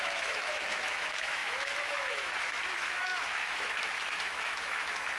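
Congregation applauding steadily, a dense patter of many hands clapping, with a few voices calling out over it.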